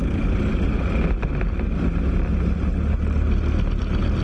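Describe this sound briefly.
Briggs & Stratton LO206 single-cylinder four-stroke kart engine running hard, heard onboard the kart. The engine note climbs as the kart picks up speed and dips briefly a few times.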